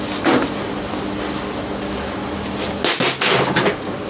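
Stacked microwave-oven transformers humming steadily as they drive a failing plasma panel with high voltage, with sharp electrical arc snaps: one about half a second in, then a quick cluster of four or five near the end.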